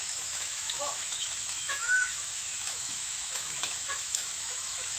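A young peafowl gives a few short chirping calls over a steady background hiss. The loudest call comes about two seconds in.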